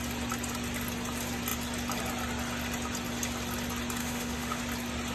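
Diesel fuel draining steadily from the opened drain petcock of a Cummins X15 fuel filter into a bucket, over a steady low hum.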